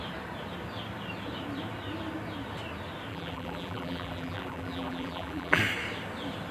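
Birds chirping in the background, a quick run of short falling chirps repeating several times a second, with a few soft low calls mixed in. About five and a half seconds in there is one short scrape or knock.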